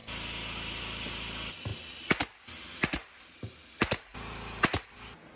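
Pneumatic brad nailer firing several times, each shot a sharp crack, mostly in quick doubles, over a steady mechanical hum. A final loud knock comes near the end.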